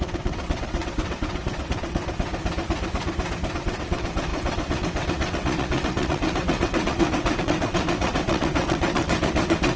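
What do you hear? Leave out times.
Steam traction engine running on the belt, working a belted machine in a fast, steady beat.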